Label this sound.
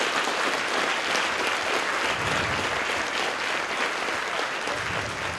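applause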